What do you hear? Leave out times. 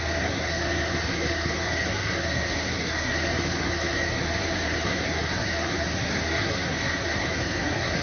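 Single-engine light aircraft's piston engine and propeller running steadily in flight, heard inside the cockpit: a constant low hum with a faint high whine above it.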